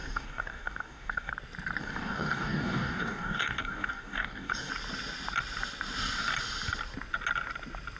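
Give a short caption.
Scuba diver breathing through a regulator underwater: a hiss on each inhale alternating with a low rumble of exhaled bubbles, a few slow breaths in all, with scattered sharp clicks.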